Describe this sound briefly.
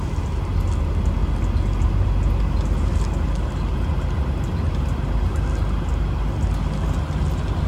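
Truck driving on the road, heard from inside the cab: a steady low engine and road rumble.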